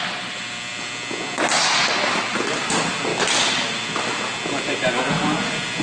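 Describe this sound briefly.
Baseball pitches and return throws smacking into leather gloves.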